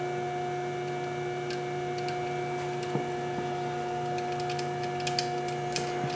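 Steady electrical hum with a few faint clicks and taps, more of them in the second half, as a wire is worked off the alternator's terminal.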